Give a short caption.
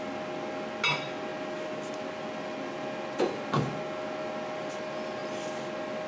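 CNC lathe humming steadily.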